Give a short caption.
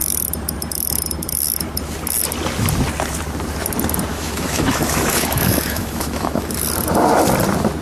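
Spinning reel working under load from a large hooked lenok: a rapid, steady mechanical ratcheting of reel gear and drag as line is fought in and out.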